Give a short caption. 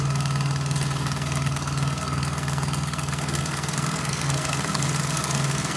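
Two vertical Bing toy steam engines running steadily, with a constant hum. They are driving model workshop tools through thin belts, which are there as a load to slow them.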